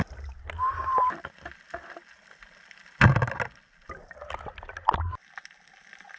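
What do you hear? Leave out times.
Underwater audio from a diver's camera: gurgling, bubbling water with scattered sharp clicks and knocks and a few louder bursts.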